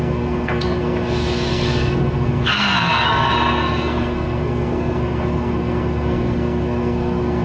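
A person takes a breath in and then lets out a loud sigh about two and a half seconds in, the breath fading over a second or so. Under it runs the steady hum of a microwave oven cooking.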